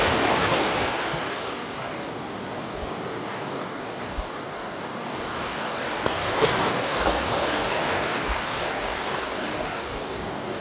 富基里, Shimen Dist., New Taipei City - The sound of the waves